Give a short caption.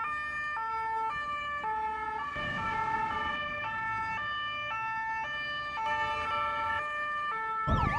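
Gendarmerie emergency-vehicle sirens: two-tone sirens sounding together, stepping back and forth between high and low notes.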